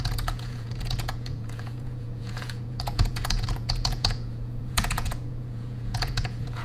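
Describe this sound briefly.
Continuous touch-typing on a backlit full-size computer keyboard with low-profile keys: a dense, irregular patter of key clicks.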